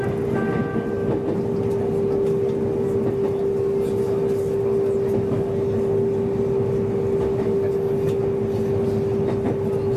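Kobe Electric Railway train running at an even speed, heard from the front cab: steady rumble of the wheels on the rails under a constant hum.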